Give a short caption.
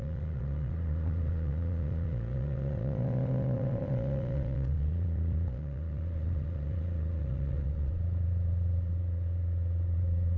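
Subaru WRX STI's turbocharged flat-four heard at the tips of an Invidia Q300 cat-back exhaust while driving.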